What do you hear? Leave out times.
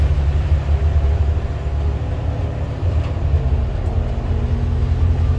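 Interior sound of an Irisbus Citelis 12 city bus under way: the Iveco Cursor 8 diesel engine's low drone through the Voith automatic gearbox, its pitch sliding down and up several times as the bus slows and accelerates, over road and body noise.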